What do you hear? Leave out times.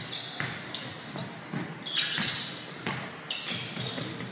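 Basketball game on an indoor hardwood court: sneakers squeaking sharply and irregularly on the floor, and the ball bouncing, echoing in a large gym hall.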